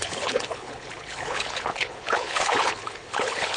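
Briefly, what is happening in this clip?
Bare feet wading through shallow, muddy water: irregular sloshing splashes with each step.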